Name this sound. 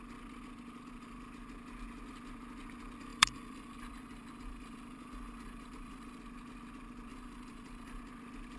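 dirt bike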